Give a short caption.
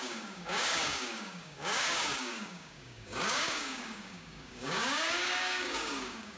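2015 Kawasaki ZX-10R's inline-four engine, breathing through an Akrapovic full exhaust system, revved over and over in quick throttle blips that climb sharply and fall back.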